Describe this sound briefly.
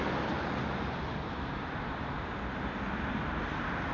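Road traffic passing close by: cars and vans going round.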